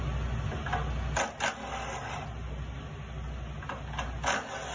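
Three sharp metal knocks with a short ringing tail, two close together about one and a half seconds in and one near the end: a hammer striking the truck's diesel particulate filter housing to work it loose. A steady low hum runs underneath.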